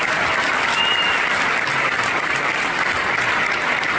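Concert audience applauding steadily. A short high tone cuts through about a second in.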